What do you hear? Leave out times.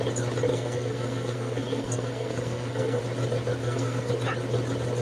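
Steady low hum of a small electric motor or appliance running.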